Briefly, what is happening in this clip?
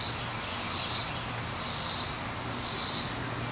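Insects chirping outdoors.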